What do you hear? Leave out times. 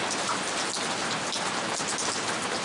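Steady rainfall, with many sharp separate drop ticks scattered through a constant hiss.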